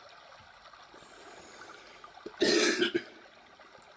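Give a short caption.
A faint steady hiss.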